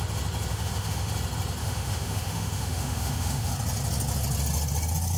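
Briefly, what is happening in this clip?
1970 Chevrolet Chevelle's engine idling with a deep, steady rumble.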